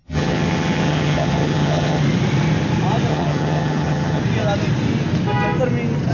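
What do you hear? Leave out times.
Steady roadside traffic noise with people talking.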